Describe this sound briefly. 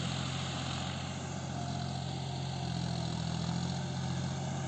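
John Deere tractor's diesel engine running steadily under load while it drags a rotary tiller through deep, waterlogged mud.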